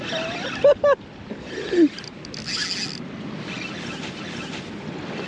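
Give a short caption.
Short wordless exclamations from an angler fighting a freshly hooked snapper.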